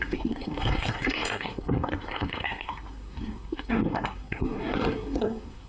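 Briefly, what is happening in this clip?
Close-miked wet slurping and chewing of jelly sucked out of glass test tubes, with many short sharp clicks and squishes throughout.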